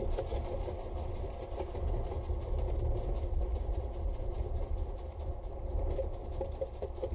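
A steady low rumble with many scattered knocks, scrapes and rattles as a juvenile peregrine falcon moves and flaps its wings on the nest box's grid.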